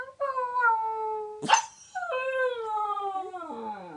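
Husky puppy howling: two long howls, each sliding down in pitch, the second dropping low near the end, with a brief sharp noise between them.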